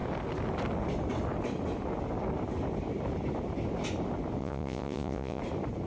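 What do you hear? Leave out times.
Passenger train running along the track, heard from an open coach doorway: a steady rumble of wheels on the rails.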